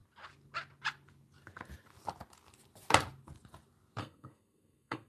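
Craft supplies handled on a tabletop: a few short taps and knocks of a clear acrylic stamp block being put down, with soft rustles of a cloth. The sharpest knock comes about three seconds in.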